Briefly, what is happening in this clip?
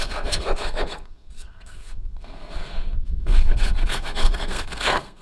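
Hand plane shaving the tapered scarf bevel on a plywood edge.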